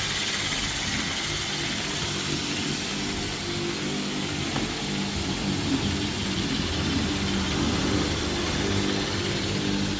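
A small jewellery polishing machine running continuously to polish a silver ring, a steady hiss and hum, with engines of passing street traffic rising and falling underneath.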